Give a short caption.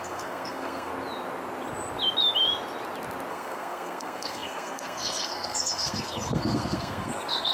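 European robin singing: short, high, thin warbling phrases with pauses between them, over steady background noise.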